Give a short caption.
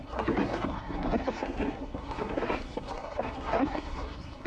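Paddle strokes splashing and water slapping against a stand-up paddleboard, in short irregular splashes, over a low wind rumble on the microphone.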